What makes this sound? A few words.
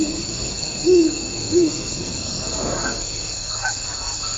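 owl and geese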